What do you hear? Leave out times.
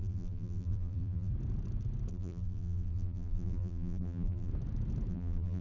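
Honda ADV160 scooter's single-cylinder engine running steadily under way. Its low note shifts a little a few times as the ride goes on.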